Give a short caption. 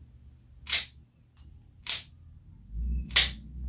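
Plier-style dog nail clippers snapping through a Lhasa Apso's toenails.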